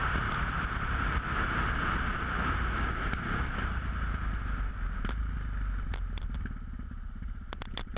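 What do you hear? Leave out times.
Yamaha XT660X single-cylinder engine running through Leo Vince aftermarket exhausts while riding, heard from a bike-mounted camera. The engine note rises and eases with the throttle, with wind noise and scattered clicks and rattles.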